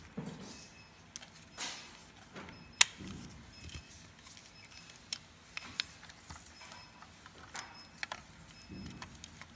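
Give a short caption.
Clicks, taps and knocks of a small tool and plastic housing parts being handled while an infusion pump is taken apart.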